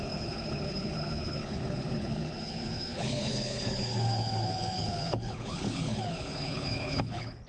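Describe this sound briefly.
Power drill turning a suction-cup cord winder that reels in the cutting cord through the urethane holding an auto quarter glass.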